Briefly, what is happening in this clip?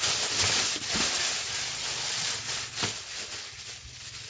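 Thin plastic bag rustling and crinkling as it is handled.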